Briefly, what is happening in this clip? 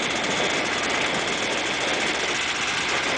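Quad (ATV) engine running steadily while riding along a gravel lane.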